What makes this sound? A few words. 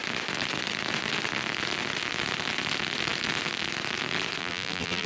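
firecrackers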